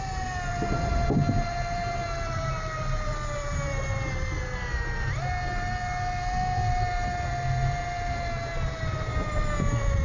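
Electric deep-drop fishing reel winding braided line in against a hooked fish, its motor whining steadily. The pitch slowly falls, then jumps back up about five and a half seconds in.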